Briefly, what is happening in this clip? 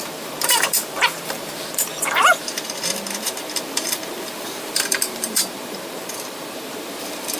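Clinks and clicks of hand tools and metal suspension parts being handled and refitted at a car's front hub, with several short squeaky tones that rise and fall.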